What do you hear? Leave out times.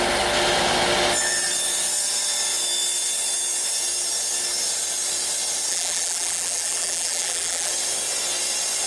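Table saw running and cutting through plywood, a loud steady saw noise that changes abruptly a few times as one cut gives way to the next.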